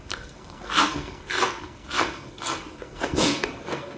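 Crisp, crunchy chewing of a raw leafy vegetable, about six chews spaced roughly half a second apart.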